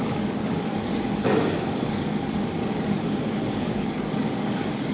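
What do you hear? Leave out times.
Steady hum and hiss of a fiber laser marking machine running idle while its red aiming beam is set.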